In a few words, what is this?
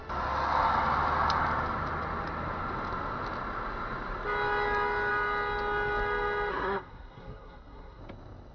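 car horn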